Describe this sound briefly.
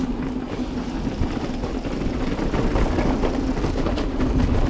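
Canyon Torque:ON electric mountain bike riding down a dirt singletrack: tyres rolling over dirt and dry leaves and the bike rattling over bumps, with a steady low hum and sharp knocks now and then.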